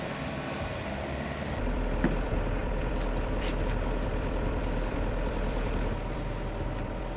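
Yanmar mini excavator's diesel engine running steadily, working harder with a deeper, louder drone from about one and a half seconds in and easing back a little near the end.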